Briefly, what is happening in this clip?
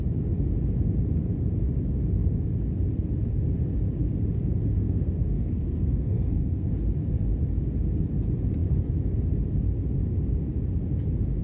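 Steady low rumble of jet airliner cabin noise.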